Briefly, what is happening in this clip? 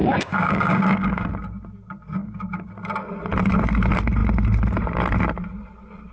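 Small outboard motor running steadily as an aluminium jon boat moves across the water, with splashing and knocks against the hull.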